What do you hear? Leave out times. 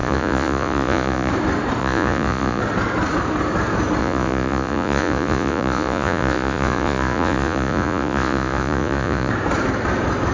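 1933 John Deere GPO tractor's two-cylinder engine running steadily as the tractor is driven along, with a fast, even beat of firing pulses.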